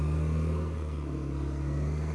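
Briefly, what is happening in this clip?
Mitsubishi Pajero 4x4's engine labouring through deep mud.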